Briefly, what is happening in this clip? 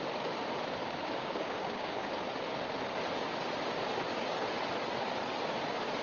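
Steady rush of a fast-flowing mountain river, an even unbroken noise of water over stones.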